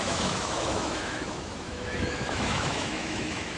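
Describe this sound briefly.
Small sea waves washing up onto a sandy beach.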